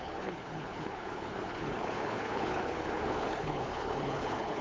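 A Class 150 Sprinter diesel multiple unit running beside the platform: a steady rumble and hum from its underfloor diesel engine.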